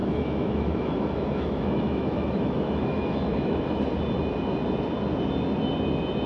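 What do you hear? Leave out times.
Inside a CSR Zhuzhou light-rail car pulling away from a station.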